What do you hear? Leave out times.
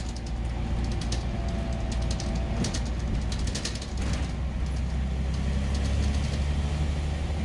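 Scania N94UB single-decker bus running under way: a low diesel engine note that steps up and down several times, with frequent rattles and clicks throughout.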